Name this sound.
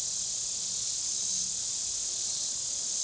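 cicadas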